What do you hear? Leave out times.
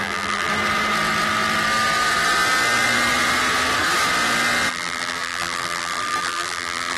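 Suzuki Hayabusa motorcycle inline-four engine in a race car, heard onboard, running hard under load through an Akrapovic exhaust. The pitch holds mostly steady.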